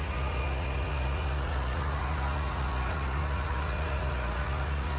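A car moving slowly along a road: a steady low engine hum under even road noise.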